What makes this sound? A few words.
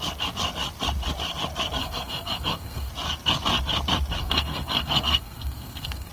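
knife on wood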